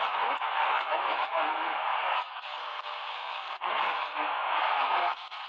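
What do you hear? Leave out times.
XHDATA D-328 portable radio's speaker playing shortwave reception in the 9.2 to 10 MHz band.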